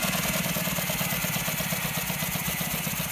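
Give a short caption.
A 3-inch scale (quarter-size) Burrell steam traction engine running steadily under steam, driving a circular saw bench by a flat belt, with a fast, even beat.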